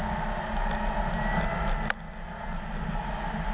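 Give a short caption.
Audi car driving on a snow-covered ice track, its engine and tyres running under a heavy, steady low rumble.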